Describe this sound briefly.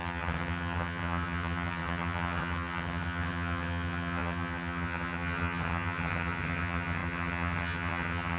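Airbus A321 passenger cabin noise: a steady rush of air over a low rumble, unchanging throughout.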